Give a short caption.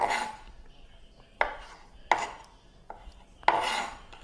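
Kitchen knife chopping cooked chicken sausage on a plastic cutting board.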